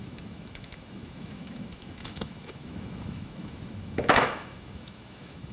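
Bonsai training wire being wound by hand around a Japanese white pine branch: faint, scattered clicks and scrapes of wire on bark, with one louder, brief rustle about four seconds in.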